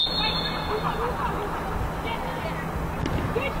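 A short, high referee's whistle sounding just after the start and quickly fading, over faint distant players' voices and open-air pitch ambience.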